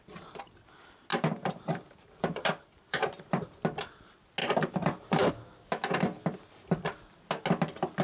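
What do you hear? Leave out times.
Clicks and knocks of hand tools working the bolts of a van's seat base, in several bursts with short pauses between; one bolt is tight.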